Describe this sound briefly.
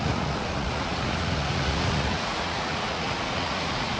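Boeing 767 twin jet engines on landing.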